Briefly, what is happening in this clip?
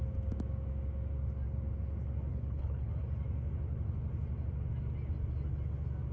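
Coach bus driving on the highway, heard from inside the cabin.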